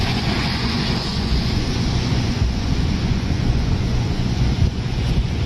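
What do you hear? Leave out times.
Gusty wind buffeting the microphone in a rumbling roar over a steady hiss of rain.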